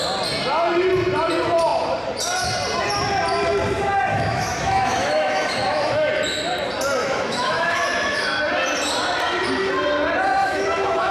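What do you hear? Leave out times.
Basketball game in a gym.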